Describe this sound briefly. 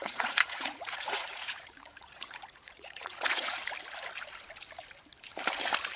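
A hooked smallmouth bass thrashing and splashing at the water's surface in about five bursts.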